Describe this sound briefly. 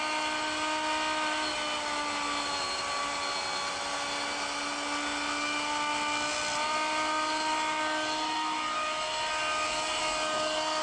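Work Sharp electric belt knife sharpener running with a super-fine stropping belt while a large knife blade is drawn freehand across it: a steady motor whine that shifts slightly in pitch as the blade presses on the belt.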